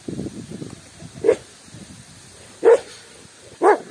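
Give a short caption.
A dog barking four short single barks.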